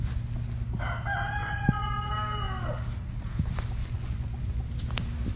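A rooster crowing once, a call of about two seconds that falls in pitch at the end, over a steady low background hum. A single sharp click comes near the end.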